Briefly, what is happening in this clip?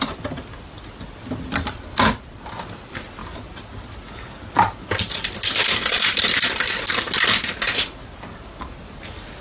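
Craft-table handling of clear rubber stamps.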